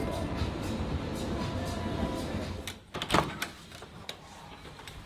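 Low background chatter and din at first; then, about three seconds in, a sharp clack of a hotel room door's key-card lock and handle as the door is opened, followed by a few lighter clicks.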